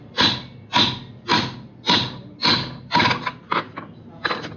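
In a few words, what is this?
bearing driver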